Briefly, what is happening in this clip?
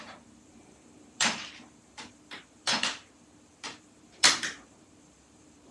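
A peacock feather, used as a cat teaser, swished and slapped against a wooden parquet floor: about nine short, sharp swishes and taps at uneven intervals.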